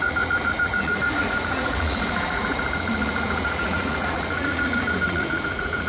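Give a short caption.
Door-closing warning of a Régiolis train: a rapid, steady beeping at one high pitch sounding as the sliding passenger doors close.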